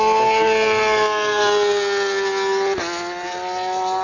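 Racing motorcycle engine at high revs, a high-pitched whine that slowly falls in pitch as the bike goes past. It breaks off sharply about three seconds in and carries on at a slightly lower pitch.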